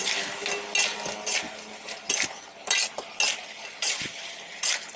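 Metal slotted spatula scraping and clinking against a metal wok while stirring a thick chicken and lotus-root stir-fry, about eight irregular strokes.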